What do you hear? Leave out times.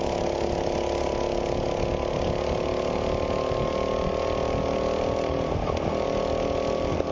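Go-kart engine running hard on the track, a steady high-revving buzz.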